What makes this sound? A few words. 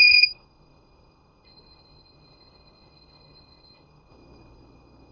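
fire alarm panel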